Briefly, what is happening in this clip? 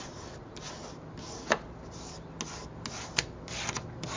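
A squeegee rubbing across a wet vinyl window decal in short, repeated strokes, pushing the soapy water solution out from underneath the vinyl. A few sharp clicks punctuate the strokes.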